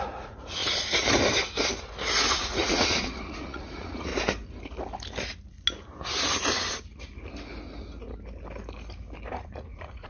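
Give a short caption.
Slurping and chewing of spicy instant ramen noodles, in irregular bursts with short pauses between mouthfuls.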